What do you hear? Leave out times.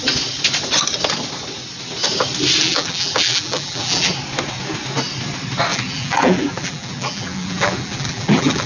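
Irregular metallic clicks, clinks and small knocks of hand work at a motorcycle's rear frame and shock-absorber mount.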